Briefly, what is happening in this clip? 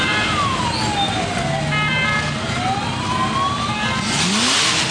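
A wailing siren.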